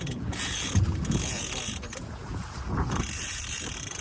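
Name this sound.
fishing reel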